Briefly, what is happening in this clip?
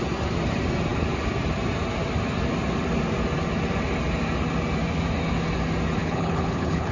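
CLAAS Lexion 760 TT combine harvester cutting and threshing standing wheat. Its Caterpillar C13 diesel runs under steady load beneath the noise of the machine, giving a continuous loud drone with a strong low hum that eases somewhat after about the midpoint.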